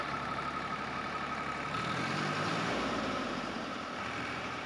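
A motor running steadily, a rough even hum with a constant high whine.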